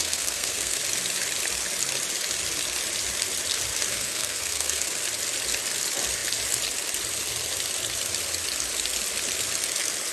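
Stream water spilling over a small concrete weir and splashing into a shallow pool, a steady rushing with no let-up.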